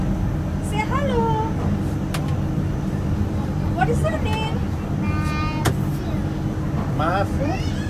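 Steady low rumble of a stationary vehicle's engine idling, with a small child's high voice calling out and vocalizing several times over it.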